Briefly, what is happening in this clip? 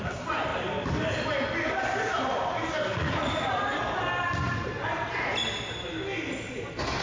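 Basketball bouncing on a hardwood gym floor during live play, with indistinct voices of players and people in the gym throughout.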